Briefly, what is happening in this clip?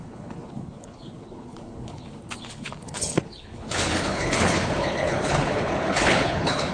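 Staged sounds of someone moving about a garage in the dark.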